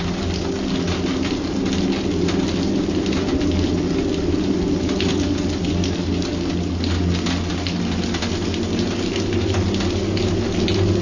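Steady rain falling on a surface: an even hiss dotted with the ticks of individual drops, over a low steady drone.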